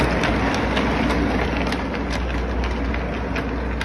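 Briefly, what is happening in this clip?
Toy electric train running around its track: a steady whirring with many scattered sharp clicks from the wheels on the rails.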